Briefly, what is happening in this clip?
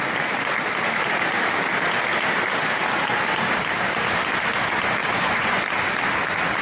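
Concert-hall audience applauding steadily: dense, even clapping.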